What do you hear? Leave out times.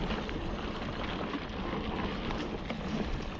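Orbea Laufey mountain bike ridden down dry dirt singletrack: a steady rush of tyre noise and wind on the microphone.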